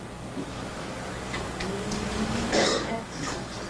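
Classroom room tone: a steady low hum with a few faint small clicks, and one short cough-like sound from a person in the room near the end.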